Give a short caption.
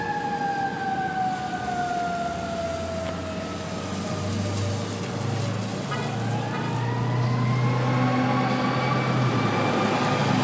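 Fire truck siren winding down in one long falling wail.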